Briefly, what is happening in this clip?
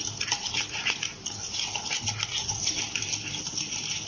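Wire whisk beating melted butter and sugar in a ceramic plate, the wires scraping and clicking against the plate in quick repeated strokes.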